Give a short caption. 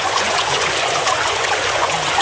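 Steady sound of running water, like a flowing stream, with a fine flickering texture and no change in level.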